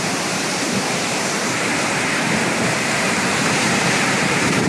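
Steady rushing noise of a microburst: heavy rain driven horizontally by winds estimated at about 65 mph, with the wind hitting the microphone.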